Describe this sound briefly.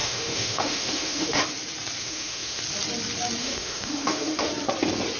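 Tempering of curry leaves, onion, dal and dried red chillies sizzling in hot oil in a metal kadai, while a flat metal spatula stirs, scraping and clicking against the pan.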